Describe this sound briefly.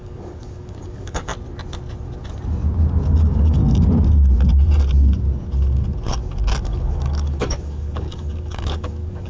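Small clicks and light metallic rattles of wires and metal connectors being handled and fitted into a plasma cutter torch's plastic handle.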